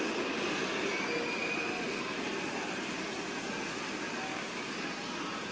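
Football stadium crowd noise on a match broadcast: a steady wash of crowd sound that slowly eases off after a shot on goal.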